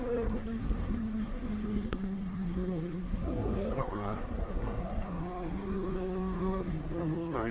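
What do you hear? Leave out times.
Kawasaki Ninja ZX-6R 636 inline-four engine pulling under throttle in one gear.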